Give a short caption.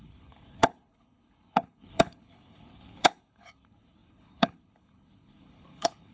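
Meat cleaver chopping a raw oxtail into rounds on a wooden chopping block.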